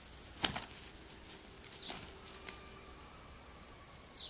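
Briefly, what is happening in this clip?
A hen and young cockerels scuffling.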